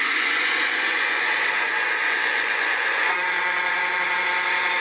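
An RC model truck sounds a steady, multi-tone truck horn for about two seconds, starting about three seconds in and stopping just before the end. Underneath it runs the steady whir of the model's drive.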